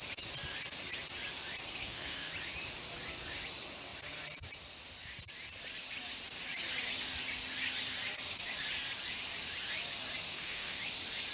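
A loud, steady chorus of cicadas: a continuous high, hissing drone that eases briefly about four seconds in and then swells again.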